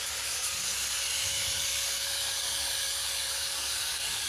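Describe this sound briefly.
A workshop power tool runs with a steady whine.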